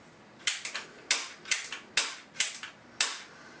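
The action of a 3D-printed Liberator12k 12-gauge shotgun clacking as its charging lever and firing mechanism are worked by hand: about seven sharp clicks, roughly half a second apart.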